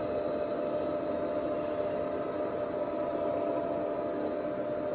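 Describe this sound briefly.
Steady running noise of an Amstrad PC2086 computer: an even hum with a few held whining tones, from its cooling fan and spinning 30 MB RLL hard disk.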